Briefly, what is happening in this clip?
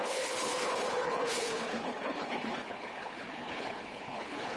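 Indian Railways WAP-7 electric locomotive sounds a horn blast.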